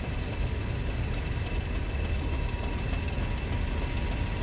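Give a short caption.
Class 31 diesel locomotive running as it moves off.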